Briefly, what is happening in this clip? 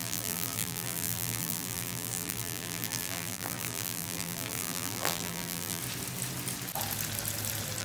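Chicken spring rolls deep-frying in hot oil in a wok: a steady sizzle dotted with sharp crackles and pops, over a steady low hum.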